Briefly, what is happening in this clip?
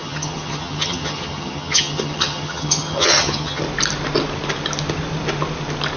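Close-up chewing and biting of fresh vegetable salad (lettuce, cucumber, radish, onion in oil): many short crisp crunches and mouth sounds, with the odd click of a metal fork on the plate. A steady low hum underneath.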